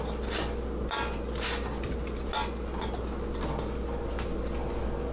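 Light metallic knocks and clinks as breadsticks are lifted off a metal baking sheet and set against the rim of a stainless steel mixing bowl, about seven separate taps, the sharpest a little over a second in.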